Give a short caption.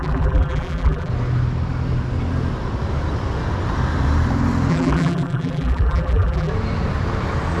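Car driving along a highway.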